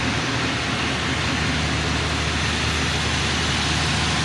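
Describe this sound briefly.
Diesel-electric locomotive engine running as a passenger train pulls out slowly.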